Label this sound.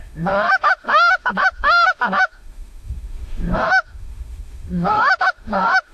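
goose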